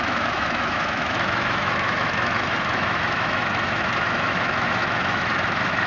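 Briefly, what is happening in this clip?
Massey Ferguson 385 tractor's four-cylinder diesel engine idling steadily.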